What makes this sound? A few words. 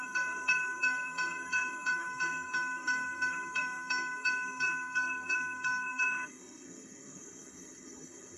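crossing bell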